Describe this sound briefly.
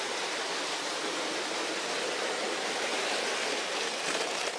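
Several Lego trains running at once on plastic track: the wheels and motors make a steady rushing rattle with no breaks.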